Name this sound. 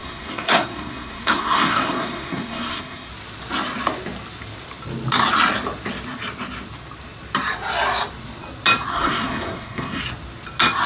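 stirring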